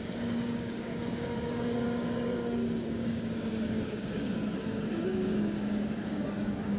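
Motorboat engine running out on the lake: a steady drone with a low hum whose higher tones shift a little in pitch as the boat goes by.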